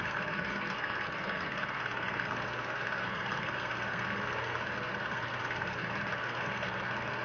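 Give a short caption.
16 mm film projector running: a steady mechanical whirr with a faint, even clatter and a low hum.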